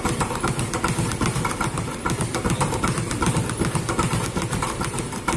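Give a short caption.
Speed bag being punched in a fast, steady rattle as it rebounds off a wooden board.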